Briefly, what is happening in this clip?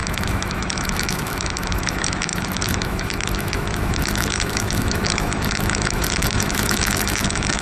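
Wind and wet-road noise crackling constantly on an action camera's microphone on a motorcycle riding on a rain-soaked road, with a faint steady engine hum underneath.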